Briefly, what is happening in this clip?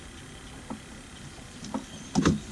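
Scattered knocks and clicks of fishing tackle and hands against a small boat while a hook is baited and a rod is handled.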